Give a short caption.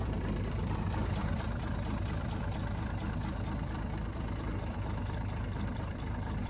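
Komatsu WA180 wheel loader's diesel engine running with a rod knock, the sign of a failed connecting-rod bearing that the owner takes to mean the engine is done for.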